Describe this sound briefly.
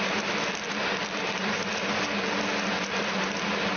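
Electric arc welding: the arc crackles and sizzles steadily and without a break, over a steady low hum.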